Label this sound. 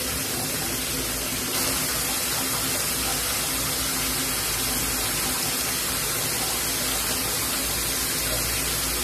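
shower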